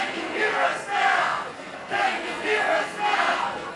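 A crowd of protesters chanting a short slogan together, the phrase coming round again and again about once a second.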